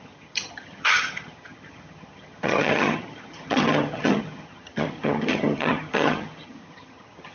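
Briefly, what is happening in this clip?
Household knocks and bumps: two sharp knocks.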